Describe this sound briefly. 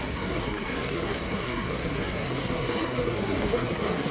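Diesel-hauled freight train approaching and passing.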